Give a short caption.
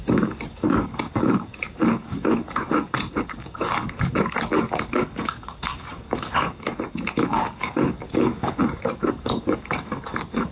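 Close-up biting and chewing of a chunk of chalk coated in sour cream.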